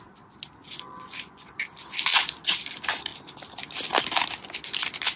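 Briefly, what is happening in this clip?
Foil Pokémon booster pack wrapper being torn open and crinkled by hand: a run of crackling rustles.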